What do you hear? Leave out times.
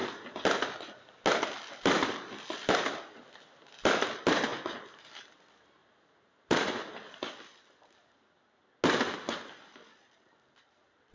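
Aerial fireworks bursting overhead.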